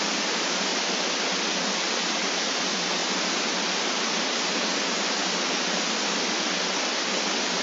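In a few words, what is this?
static noise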